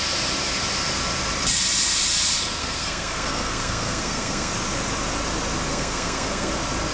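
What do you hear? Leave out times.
Steel-tube handling and bundling line running, with a steady clatter and rumble from its chain conveyors and machinery.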